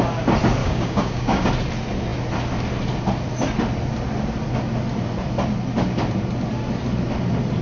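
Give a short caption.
Inside an electric commuter train running on the Matsumoto Electric Railway Kamikochi Line.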